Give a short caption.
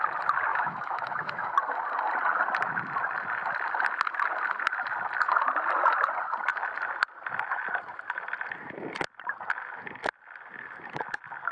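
Underwater sound picked up by a camera held below the surface over a coral reef: a steady crackling hiss of water, broken by several sudden short dropouts and clicks.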